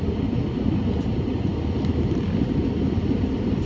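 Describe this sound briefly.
Steady cabin roar inside an Airbus A320 in flight: engine and airflow noise heard from a window seat over the wing, heavy in the low rumble.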